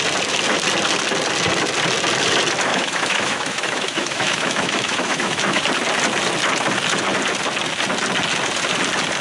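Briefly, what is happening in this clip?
Small hail and rain hitting a car, heard from the cabin as a low rumble with many sharp ticks of hailstones.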